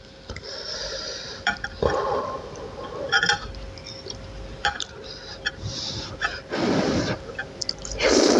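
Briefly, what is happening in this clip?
Close-miked eating of spicy instant noodles: wet chewing and mouth noises throughout.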